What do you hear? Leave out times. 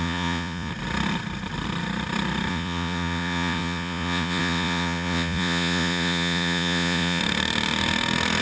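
Racing kart engine at race pace, heard on board.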